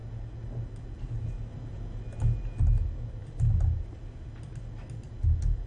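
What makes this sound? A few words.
computer keyboard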